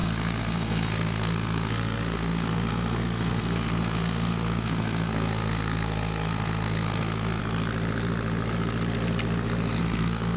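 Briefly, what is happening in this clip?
Ferguson FE35 tractor engine running steadily at an even, unchanging speed.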